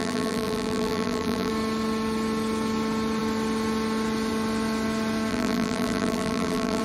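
Hydraulic power unit of a scrap metal baler running: a steady, even whining hum from the pump and motor as the hydraulic cylinder folds the baler's lid down. The hum cuts in abruptly just after the start.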